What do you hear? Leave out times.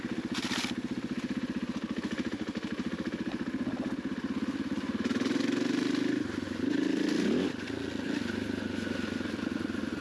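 KTM 500 EXC enduro bike's single-cylinder four-stroke engine running as the bike is ridden, its note rising and falling repeatedly with the throttle.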